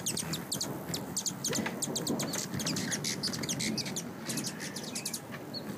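Hummingbirds at a feeder giving quick runs of high, sharp chip notes, the chattering of birds chasing one another off the feeder.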